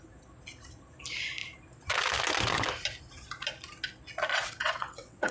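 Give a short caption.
A deck of tarot cards being shuffled by hand, in a series of short bursts with brief pauses between.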